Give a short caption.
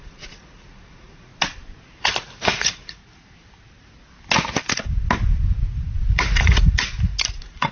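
Hatchet splitting kindling on a wooden chopping block: a series of sharp, irregularly spaced chops.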